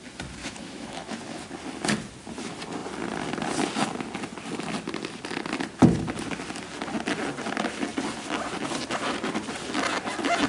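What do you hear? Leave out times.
Hands handling an Air Jordan 11 sneaker: rustling and rubbing of the shoe's upper and laces, with three knocks.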